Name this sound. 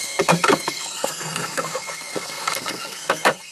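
drill press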